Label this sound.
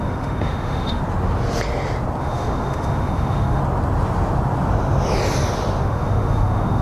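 engine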